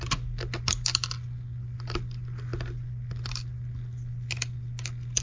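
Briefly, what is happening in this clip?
Irregular small metallic clicks and taps of a screwdriver working tiny stainless steel screws out of a miniature engine's governor linkage, with the screws clinking. A steady low hum runs underneath.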